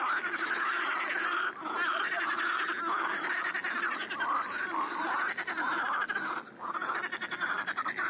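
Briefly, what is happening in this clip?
A pond chorus of many frogs croaking at once, their calls overlapping into a dense, continuous chorus.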